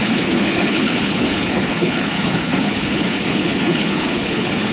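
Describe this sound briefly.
Passenger train coach running on the track, heard from on board: a steady, loud rumble of wheels and rails with no break.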